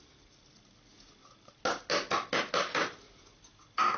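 A quick run of about seven sharp kitchen clicks or taps, starting about two seconds in, while spices are being added to minced meat in a food processor bowl. The room is nearly silent before them.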